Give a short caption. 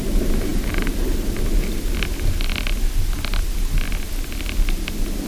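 Steady low underwater rumble of water moving in the shallows, heard muffled through a GoPro's waterproof housing on a sandy seabed. Scattered faint clicks run through it.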